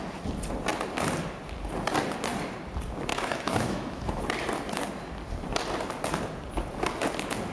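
Rapid, irregular thuds and slaps of several kung fu students' feet stamping on a sports-hall floor, their uniforms snapping as they move through a Choy Lay Fut form, with echo from the hall.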